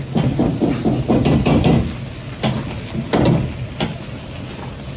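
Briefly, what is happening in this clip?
Fried rice sizzling in a large wok over a gas burner while a metal ladle scrapes and knocks against the wok as it is stirred and tossed.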